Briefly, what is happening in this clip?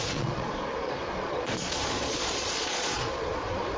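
Electric arc welder laying short weld beads on scrap steel.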